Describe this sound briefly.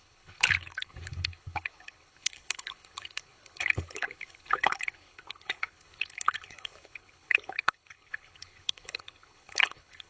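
Seawater sloshing, splashing and gurgling against an action camera's waterproof housing as it moves through and across the sea surface: a steady stream of irregular sharp splashes.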